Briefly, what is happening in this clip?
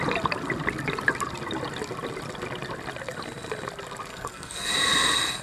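Scuba regulator breathing underwater.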